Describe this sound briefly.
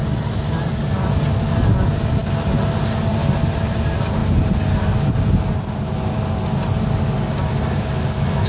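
Large John Deere tractor's diesel engine running steadily under load while it pulls a 26-foot Great Plains short disk through wet clay ground. It is a continuous low rumble with a faint steady whine, mixed with the noise of the vehicle filming alongside.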